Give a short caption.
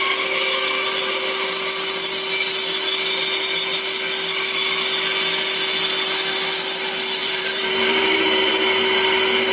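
Bandsaw running and cutting through a glued-up oak block, trimming a mallet head flush. A steady motor hum sits under the noise of the blade in the wood.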